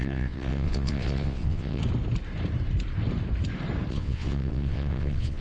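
Mountain bike rolling fast along a dirt singletrack: steady tyre rumble on the trail with scattered clicks and rattles from the bike, and wind buffeting the microphone.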